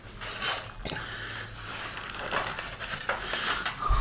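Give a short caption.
Radiosonde's polystyrene foam casing being prised and broken open by hand.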